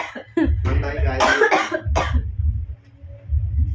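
Short, loud vocal bursts from a person through about the first two seconds, then much quieter.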